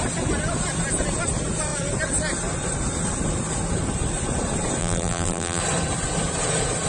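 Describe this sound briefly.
Turboprop engine of an Air Tractor fire-fighting aircraft idling steadily while it is refuelled, with a constant high turbine whine over a low hum.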